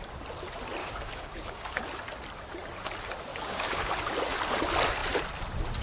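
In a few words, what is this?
water splashing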